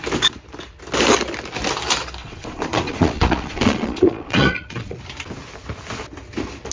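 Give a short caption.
Groceries and fabric reusable shopping bags being handled and packed: irregular thunks and knocks as items and bags are set down, with cloth rustling between them.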